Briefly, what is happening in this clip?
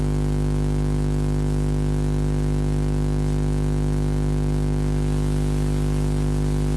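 Steady electrical hum in the microphone's audio chain, a buzz made of many evenly spaced tones that never changes.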